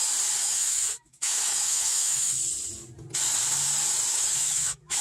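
Corded electric hand drill running as it bores through a wooden machete handle scale, stopping briefly four times as the trigger is let off and squeezed again.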